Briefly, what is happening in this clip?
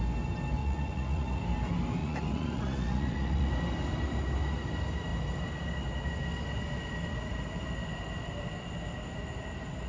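Metro-North commuter train on the rails, with a steady heavy rumble of wheels and running gear.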